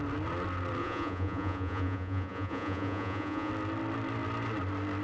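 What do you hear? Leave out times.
Peugeot 306 S16's 2.0-litre 16-valve four-cylinder engine driven hard on a rally stage, heard from inside the stripped cabin, its pitch repeatedly rising and falling as it revs up and backs off, over heavy road and drivetrain noise.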